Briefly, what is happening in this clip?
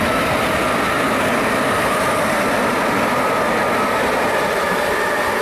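A Class 377 electric multiple unit passing close by at speed.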